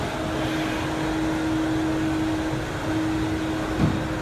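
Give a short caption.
Upright stick vacuum cleaner running with a steady hum.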